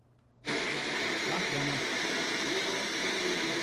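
FM radio of an MLOVE BV800 portable speaker muting as its tuner steps to a new frequency. After about two-thirds of a second it cuts back in with loud, steady static hiss, the sound of an empty or weak frequency.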